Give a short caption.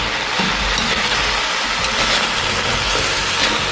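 Chopped callaloo leaves with onion, scallion and carrot sizzling in oil in a stainless steel pot while a slotted spatula stirs them. The sizzle is steady.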